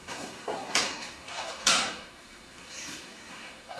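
A toilet cubicle door being opened: a series of handle, latch and door clicks and knocks over the first two seconds, the sharpest nearly two seconds in.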